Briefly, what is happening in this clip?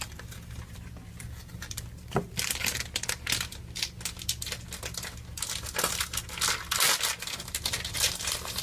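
Plastic shrink-wrap crinkling and tearing in irregular bursts as a sealed trading-card hobby box is unwrapped.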